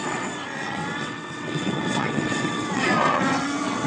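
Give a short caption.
Synergy N5 RC helicopter's YS 56 nitro engine, with a Hatori tuned pipe, running steadily in flight along with its rotor. The engine note dips and rises again several times, with louder swells as the helicopter manoeuvres.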